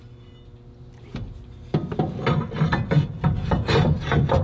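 Hand ratchet clicking in quick strokes, about four a second, starting about two seconds in, as a factory bolt is run in to hold an isolator bracket under a truck bed.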